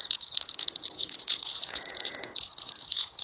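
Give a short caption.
Dense crackling and rustling of hair being rolled and rubbed between fingers.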